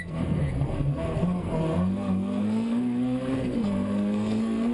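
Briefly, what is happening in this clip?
Citroën C2 R2 rally car's 1.6-litre four-cylinder engine, heard from inside the cabin, revving hard and dropping sharply again and again through gear changes and braking at full stage pace. Four brief high squeals cut through it.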